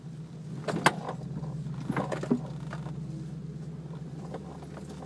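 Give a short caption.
Four-wheel-drive engine running steadily while driving off-road, with loose things rattling and the body and suspension clunking over rough ground.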